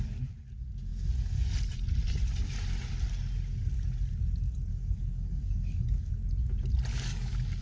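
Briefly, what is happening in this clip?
Muddy water splashing and sloshing as people wade chest-deep and climb out over a metal wall, with several louder splashes through the stretch, over a steady low rumble.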